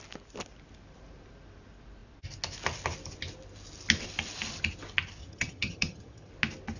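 A spoon pressing and patting chopped nuts into soft besan barfi in a glass baking dish: a run of irregular light clicks and taps, starting a couple of seconds in. Before that, a few faint ticks as chopped nuts are sprinkled on.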